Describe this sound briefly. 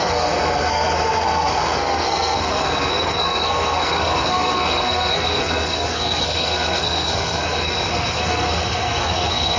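Model freight train rolling along the layout's track: a steady rumble of wheels on rail with a thin, steady high whine over it.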